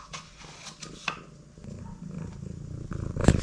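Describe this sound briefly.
Domestic cat purring steadily, with scattered clicks and rustles as it bats at a paper ball in a cardboard toilet roll.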